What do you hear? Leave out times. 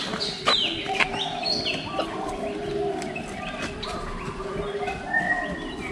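Many birds calling at once in an aviary.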